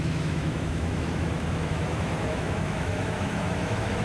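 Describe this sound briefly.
The filming vehicle's engine running steadily at low speed, a low even drone under rumble and wind noise on the microphone.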